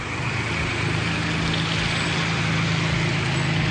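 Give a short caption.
2022 Ford Bronco Badlands engine idling.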